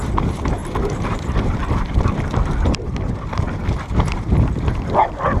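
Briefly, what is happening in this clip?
A pack of excited dogs running on a dirt trail around a walker.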